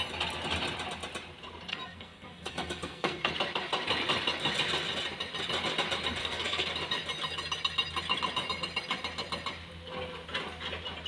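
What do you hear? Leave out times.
Komatsu PC210 hydraulic excavator's diesel engine working under load as it digs and swings soil.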